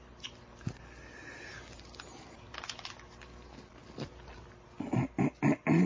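Foil snack pouch crinkling and rustling as it is handled and opened, with a run of louder crackles near the end.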